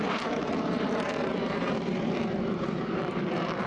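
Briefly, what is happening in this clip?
Jet noise from a Sukhoi Su-30MKM's twin AL-31FP afterburning turbofans during an aerobatic display: a loud, continuous rush whose tone sweeps slowly down and back up several times as the fighter manoeuvres overhead.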